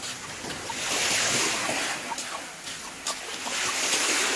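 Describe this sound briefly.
Small waves washing onto a sandy beach.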